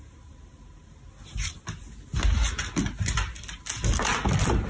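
A French bulldog puppy's paws and claws on a hardwood floor as it runs with a toy: near quiet for the first couple of seconds, then an irregular patter of taps and soft thumps.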